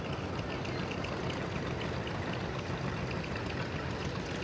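Several antique farm tractor engines running at idle together, a steady low chugging with fine rapid ticking over it.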